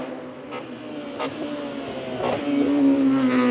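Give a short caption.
BMW S42B20 2.0-litre four-cylinder race engine with individual throttle bodies, revving hard as the E36 STW car climbs. The pitch rises through the gears, drops away as the car slows for a bend, with a few sharp cracks.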